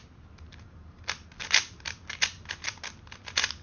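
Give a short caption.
Moyu RS3M 2020 3x3 speedcube being turned rapidly by hand: quick flurries of sharp plastic clicks as the layers turn, with brief pauses between flurries.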